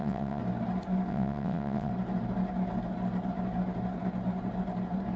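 Heat gun running steadily with a constant hum from its fan motor, blowing hot air to dry fresh chalk paint.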